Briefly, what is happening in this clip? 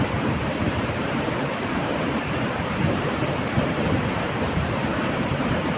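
Waterfall pouring heavily onto rocks close by, a loud, steady rush of water, with wind and spray buffeting the microphone.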